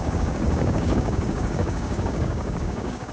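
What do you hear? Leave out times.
Steady helicopter rotor and engine noise mixed with wind rushing on the microphone.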